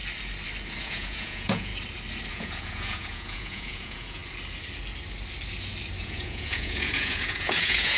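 Battery-powered Thomas TrackMaster toy train running along its plastic track, a steady whirring rattle of the small motor and wheels, with a single click about one and a half seconds in and a louder rush of noise near the end. A high call that rises then falls comes in just before the end.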